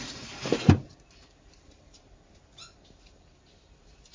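Sliding glass terrarium door scraping open, stopping with a knock about a second in. After that come faint small ticks and taps as baby ornate uromastyx lizards nibble chopped broccoli from a dish.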